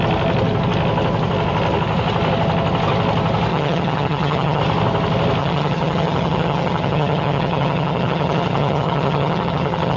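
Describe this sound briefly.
Engine of the wooden-decked farm vehicle carrying the camera, running steadily and loud with a fast, even chug.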